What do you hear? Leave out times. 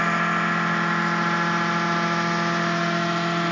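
A machine running with a steady, unchanging drone.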